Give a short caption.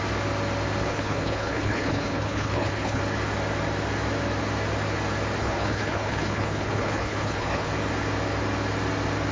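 The engine and spinning blade of an Enterprise circular sawmill run steadily, not cutting, while the log is set on the carriage.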